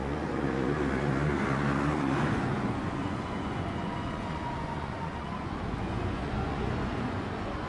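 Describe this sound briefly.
A motor vehicle passing close on a street.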